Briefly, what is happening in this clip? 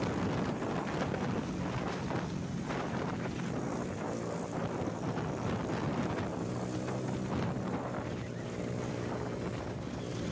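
Motor scooter engine running on the road, its pitch rising and falling with the throttle, with heavy wind noise buffeting the phone's microphone.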